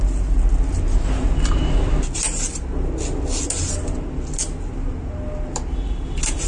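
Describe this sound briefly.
Kitchen knife cutting vegetables, its blade clicking sharply and irregularly against a stone countertop.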